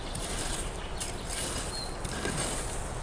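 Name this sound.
knocks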